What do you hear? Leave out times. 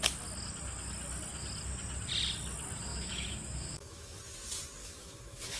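Insects buzzing.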